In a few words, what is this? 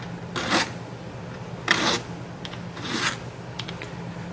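file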